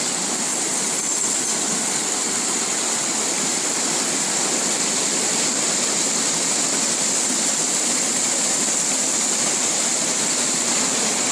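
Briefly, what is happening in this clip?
Spring water rushing and splashing through concrete trout-farm raceways.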